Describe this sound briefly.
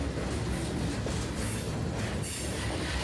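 Railroad cars rolling past on steel rails, a steady rumble with rail clatter and high-pitched wheel squeal that comes and goes.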